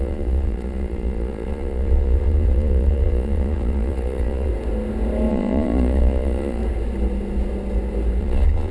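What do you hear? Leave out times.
Off-road vehicle driving over sand dunes, heard from inside the cabin: the engine's pitch rises and falls as the throttle is worked, over a steady low rumble of the vehicle moving across the sand.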